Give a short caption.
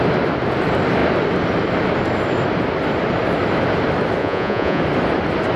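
Steady rushing roar of Niagara's American Falls, water crashing onto the rocks at its foot.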